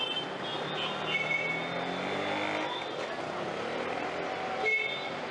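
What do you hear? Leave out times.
Busy street ambience: road traffic running steadily, with passers-by talking. Several short high-pitched tones sound over it, about four in all.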